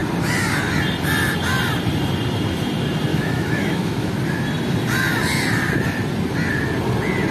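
A flock of house crows cawing: short, harsh caws from several birds, about ten in all, coming irregularly over a steady background noise.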